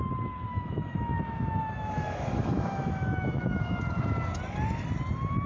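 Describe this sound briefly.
Fire engine siren wailing.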